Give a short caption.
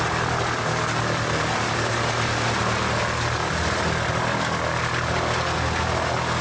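Wood chipper running steadily at speed: a constant low engine drone under a loud, even rushing noise.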